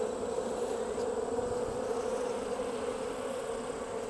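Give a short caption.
A colony of Japanese honeybees on an opened hive, buzzing in a low, steady hum.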